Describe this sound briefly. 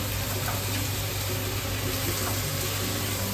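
Food sizzling steadily in a wok over a gas flame while it is stir-fried, with a few light clicks of the metal utensil against the pan.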